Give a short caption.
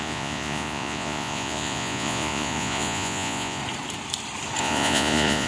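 Tractor diesel engines running with a tractor-driven Balajindra soil loader working, scooping earth and throwing it into a moving trolley.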